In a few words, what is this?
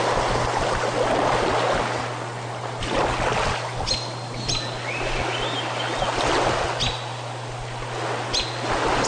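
ocean waves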